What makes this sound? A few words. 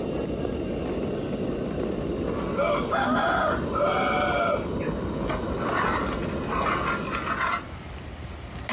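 rooster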